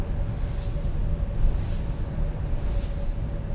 Aufnahme aus Distanz.
Mai 2003
Leros, Greece, May 2003